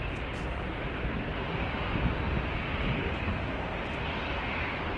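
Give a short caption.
Jet airliner's engines, a steady rushing noise without clear tones.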